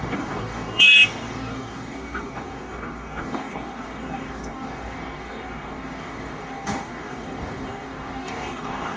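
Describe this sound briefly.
JCB tracked excavator's diesel engine running steadily while it digs and loads, with scattered clanks and knocks of bucket, rock and earth.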